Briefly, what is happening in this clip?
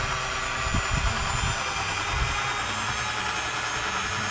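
Electric drill with a mixing rod running steadily as it stirs a bucket of liquid dish soap mix.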